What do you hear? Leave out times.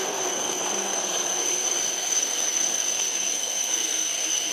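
E5 series Shinkansen passing at high speed: a steady loud rush of rail and air noise.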